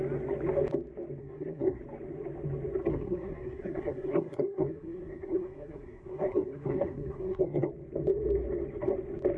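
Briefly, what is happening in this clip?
Mach2 foiling Moth dinghy sailing at speed, heard through a masthead camera's housing: a muffled, continuous rush of wind and water with a steady hum, broken by irregular knocks and spray splashes.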